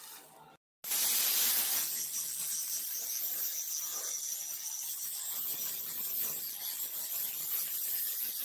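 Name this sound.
angle grinder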